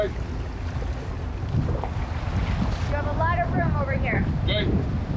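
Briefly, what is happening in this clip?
Seawind 1600 catamaran motoring away from a dock: a low steady rumble of engine and wind on the microphone, with water moving along the hulls.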